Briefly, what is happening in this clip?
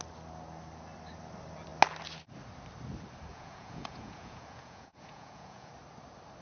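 Ball-field ambience with a steady high insect chorus, broken by a few sharp baseball impacts.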